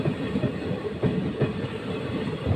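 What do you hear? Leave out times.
WDP4D diesel locomotive's EMD two-stroke engine running as it passes.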